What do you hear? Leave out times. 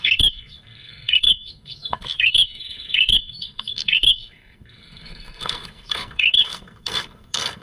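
Prenjak merah, a tailorbird, calling agitatedly in its fighting call.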